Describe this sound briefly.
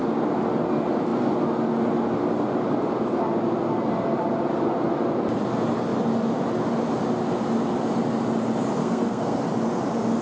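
Kyushu Shinkansen train pulling out alongside the platform.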